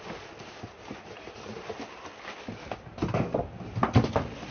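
Clear plastic bag crinkling and cardboard box rustling as a large RC buggy wrapped in it is handled in its box, with scattered clicks and knocks. The handling gets louder and busier about three seconds in.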